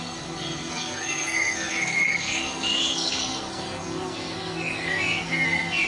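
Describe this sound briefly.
Songbirds chirping in short, scattered calls and trills, over a steady low drone.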